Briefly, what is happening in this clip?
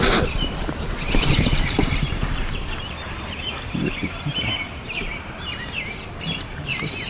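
A dense chorus of short, repeated chirping calls from wildlife around the pond, over a thin steady high drone.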